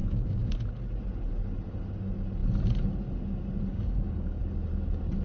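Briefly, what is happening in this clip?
Car driving on city streets: a steady low rumble of road and engine noise, with a few short knocks along the way.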